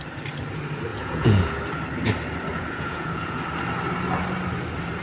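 Steady vehicle engine noise from nearby road traffic, with a steady low hum and a higher tone. A short falling tone comes about one and a half seconds in, and a single sharp click a little after two seconds.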